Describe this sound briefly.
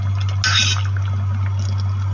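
Metal spoon stirring and ladling soup in a stainless steel pot.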